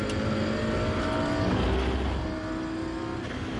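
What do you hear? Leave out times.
McLaren P1's twin-turbocharged V8 heard from inside the cabin at speed on track, revving up and falling back again and again as the car accelerates and brakes, the engine note climbing in pitch several times.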